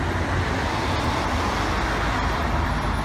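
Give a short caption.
Road traffic going by: a car passes on the street.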